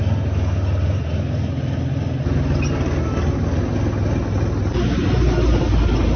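John Deere tractor's diesel engine running steadily as the tractor is driven. The sound changes abruptly about a third of the way in and again past the middle.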